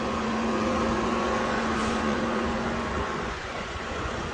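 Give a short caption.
Volkswagen Crafter van's four-cylinder diesel running steadily at idle, a constant low drone. Several sharp knocks stand out over it.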